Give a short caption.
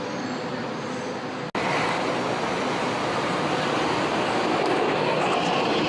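São Paulo Metro Line 1 train approaching the station, its running noise growing steadily louder.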